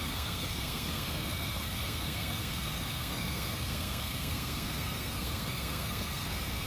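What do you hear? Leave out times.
Copper tube in-line cutting machine running in production: a steady, loud machine noise with a constant high whine, as the tube is fed through and the saw carriage works along its rack.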